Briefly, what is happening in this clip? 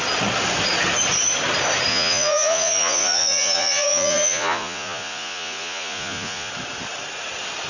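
Steam-hauled train of coaches moving past behind an LMS 'Crab' 2-6-0: a steady steam hiss.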